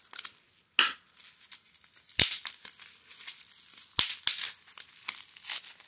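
Plastic bubble wrap crinkling and tearing as it is snipped with scissors and pulled off a small glass jar, in a run of short rustles with a few sharper snaps.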